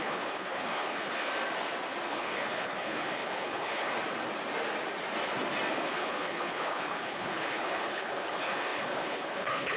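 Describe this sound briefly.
Steady din of concrete roof tile production machinery.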